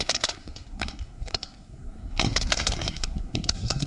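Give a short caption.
Paintball markers firing sharp shots, some single and some in quick strings.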